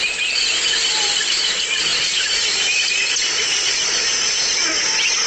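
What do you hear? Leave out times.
Deep jungle ambience.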